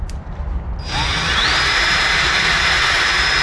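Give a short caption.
A few light handling clicks.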